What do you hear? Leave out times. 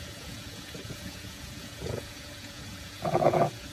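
Pan of sliced baby beans and carrots simmering in a little water and sauce: a steady bubbling hiss.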